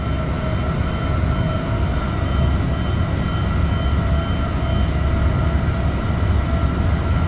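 Steady rumble and hum of airport baggage-conveyor machinery just after an emergency-stop reset and restart, with a faint on-and-off high beep for a few seconds midway.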